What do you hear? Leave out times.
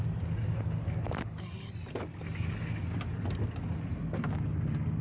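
A car door being opened: a few sharp clicks and knocks from the handle and latch.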